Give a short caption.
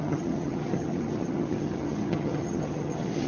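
Chalk writing on a chalkboard: quiet, short scratchy strokes as words are written.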